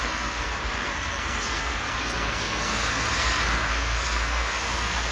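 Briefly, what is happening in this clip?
City street traffic noise.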